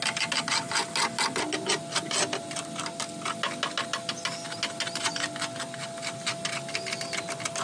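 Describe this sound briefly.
A fast, steady run of sharp mechanical ticks for most of the stretch.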